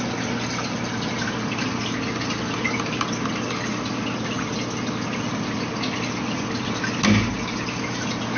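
Aquarium water noise: steady bubbling and trickling from the air-bubble column and filter, over a faint steady hum. A single sharp knock stands out about seven seconds in.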